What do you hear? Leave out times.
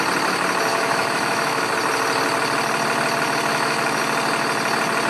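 Sterling L8500 dump truck's diesel engine idling steadily while the raised dump body comes down on its hydraulic hoist.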